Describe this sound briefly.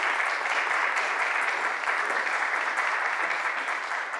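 Audience applauding.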